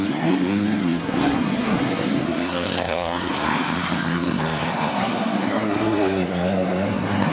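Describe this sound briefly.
Several motocross bikes racing past, engines revving up and down as the riders accelerate and back off, with overlapping engine notes that keep rising and falling.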